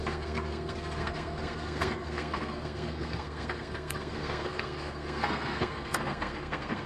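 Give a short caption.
Forestry mulcher head on a diesel compact track loader shredding thick brush. A steady engine and hydraulic drone runs under frequent snapping and splintering of wood.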